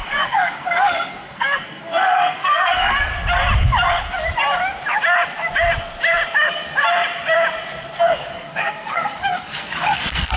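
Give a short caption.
A pack of beagles baying as they run a rabbit's trail: many short calls overlapping one another without a break.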